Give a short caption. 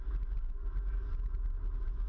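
Sportfishing boat's engines running with a steady, heavy low rumble, mixed with wind and water noise.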